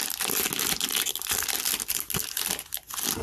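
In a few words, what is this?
card pack wrapper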